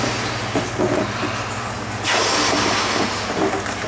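A person inflating a latex balloon by mouth, with soft blowing and one sharp rush of breath a little over two seconds in.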